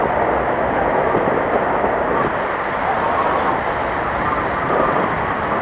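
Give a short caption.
Steady rushing of wind over the camera's microphone in flight under a paraglider.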